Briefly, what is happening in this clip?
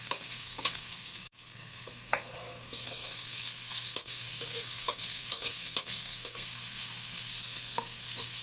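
Chicken, garlic and onion sizzling in hot oil in a metal wok, with a metal spatula scraping and clicking against the pan as it stirs.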